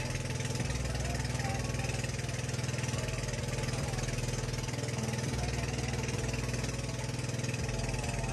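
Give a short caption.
Engine of a Filipino outrigger boat (bangka) running steadily under way, a loud, even drone with a pulsing low end.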